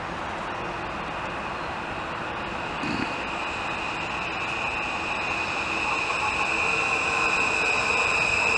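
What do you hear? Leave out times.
Dutch NS Sprinter electric commuter train approaching and pulling into the platform. It grows steadily louder.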